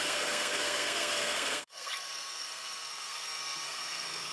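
Electric hand mixer running, its twin beaters whisking cake batter in a plastic bowl. The sound cuts off abruptly a little under two seconds in and comes back quieter and steadier, with a faint constant whine.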